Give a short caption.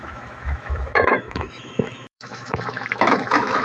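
Thick stew bubbling and sloshing in a pan as it is stirred.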